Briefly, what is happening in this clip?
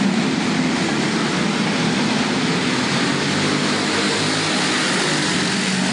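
Several small racing kart engines running together at racing speed, their pitches rising and falling as the karts go around the oval.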